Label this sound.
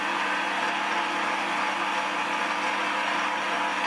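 lathe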